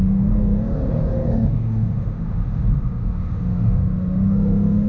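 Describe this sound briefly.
A 2018 BMW M3's twin-turbo 3.0-litre inline-six, heard from inside the cabin as the car is driven hard through an autocross course.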